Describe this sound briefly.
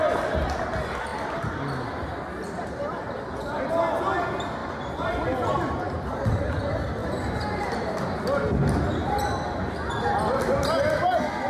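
Basketball game in a large gym: a ball bouncing on the hardwood floor amid indistinct voices of players and spectators, echoing in the hall.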